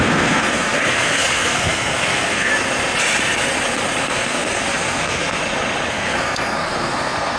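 Steady outdoor vehicle noise, a truck running at the roadside, with a short click near the end.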